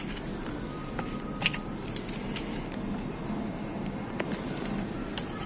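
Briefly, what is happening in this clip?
A cardboard wallet box being handled and set down on a table: several short sharp taps and clicks at irregular intervals over a steady low background hum.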